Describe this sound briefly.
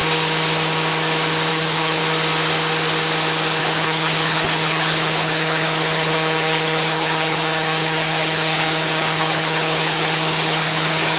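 Machinery running steadily: a loud, constant low hum with a few steady overtones under a broad rushing hiss.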